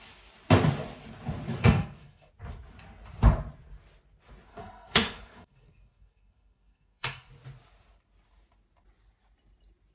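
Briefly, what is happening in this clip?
Kitchen clatter.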